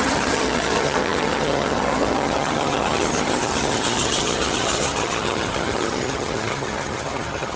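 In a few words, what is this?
steam train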